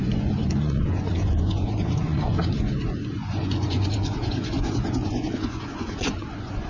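Fillet knife scraping and cutting along a striped bass's backbone, the blade making many small scratchy clicks through scales, skin and rib bones, with one sharp click about six seconds in.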